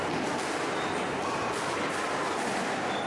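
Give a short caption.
Squash ball smacking off racket, front wall and wooden floor in scattered knocks, with short high squeaks of court shoes on the wooden floor. Throughout there is a steady background chatter of voices in a large, echoing hall.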